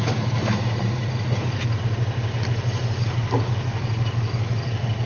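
A car engine idling: a steady low hum with no change in pitch.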